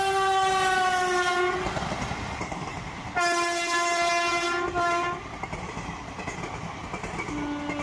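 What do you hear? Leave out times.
WAP7 electric locomotive's horn blowing as it approaches: a long blast, two short ones.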